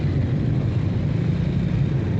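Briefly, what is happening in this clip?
Dense motorbike traffic heard from a motorbike riding slowly in it: a steady, loud rumble of small engines with no letup. A few brief faint high chirps come through now and then.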